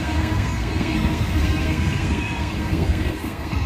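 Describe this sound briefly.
Intermodal freight cars, double-stack container and trailer flatcars, rolling steadily past on the rails: a continuous low rumble of wheels on track with a faint high wheel squeal above it.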